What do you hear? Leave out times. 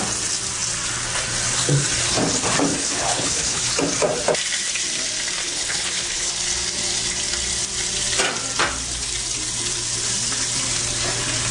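Beef rump steak sizzling on a ridged grill pan over a gas burner, a steady hiss over a low hum, with a few short knocks now and then.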